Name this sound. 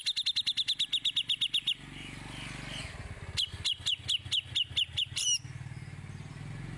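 bulbul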